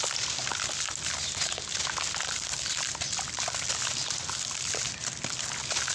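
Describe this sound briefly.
Hands squeezing and kneading wet, gritty grey paste in a glass bowl: continuous wet squelching with a dense crackle of grit.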